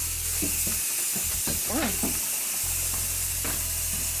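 Aerosol bug foggers discharging with a steady, high hiss, filling the rooms with insecticide mist. A steady low hum lies underneath, and a short gliding sound comes about two seconds in.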